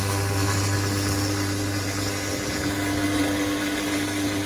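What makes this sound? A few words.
fogging machine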